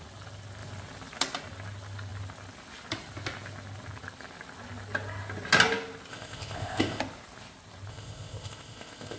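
Food cooking in a pot, with about six sharp clinks and knocks of a utensil against the pot; the loudest, just after five and a half seconds in, rings briefly.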